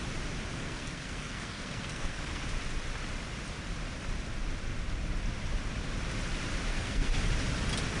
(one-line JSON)
{"title": "Patmos, Vagia, Griechenland - Schilf im Wind", "date": "2003-05-11 14:41:00", "description": "Das Schilf wurde ende 2016 zerstört.\nMai 2003", "latitude": "37.35", "longitude": "26.57", "altitude": "3", "timezone": "Europe/Athens"}